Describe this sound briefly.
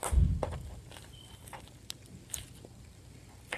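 Hard slime being kneaded and squished by hand while soap is worked in to soften it, giving irregular sharp clicks and pops.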